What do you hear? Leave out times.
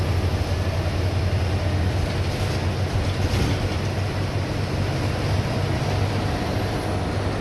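Ashok Leyland school bus's engine running in a steady low drone while the bus drives along, with road noise, heard inside the cabin.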